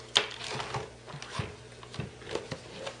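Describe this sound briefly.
Handling noise as hands move a plastic iPad audio dock (Griffin StudioConnect), its cables and its box: irregular small clicks, knocks and rustles.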